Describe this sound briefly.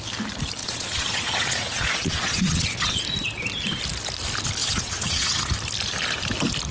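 Water pouring from a plastic watering can's spout onto the leaves and soil of a potted plant, a continuous splashing trickle.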